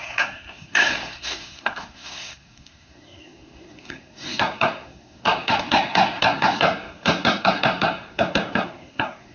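A trowel working the mortar at a floor tile's edge: a few scrapes, then a fast run of short chopping and scraping strokes, about five a second.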